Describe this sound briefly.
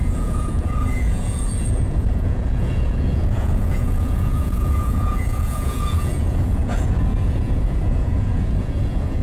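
Freight train of covered hopper cars rolling past at close range: a loud, steady rumble of steel wheels on the rails.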